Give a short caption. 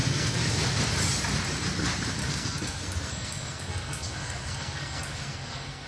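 A heavy KiwiRail freight train's tank-container wagons rolling past, wheels clattering on the rails.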